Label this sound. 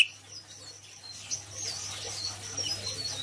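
songbird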